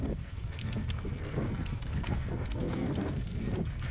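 Enduro mountain bike running down a stony dirt trail: tyres crunching over gravel and rocks and the bike rattling, with many irregular clicks and knocks over a steady low rumble.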